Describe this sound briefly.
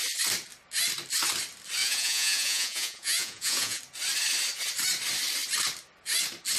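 LEGO Mindstorms NXT Rubik's Cube–solving robot at work: its motors whir in short, irregular bursts as the arm tips the cube and the turntable twists its layers, with plastic clicking and clattering.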